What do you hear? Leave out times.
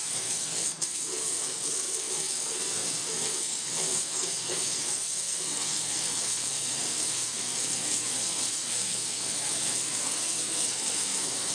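Gravity-feed compressed-air paint spray gun hissing steadily as it lays orange base coat on a bare 440 engine block.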